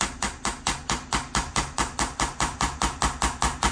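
Small claw hammer tapping nails into a rolled cardboard tower, with quick, even, light strikes at about four a second.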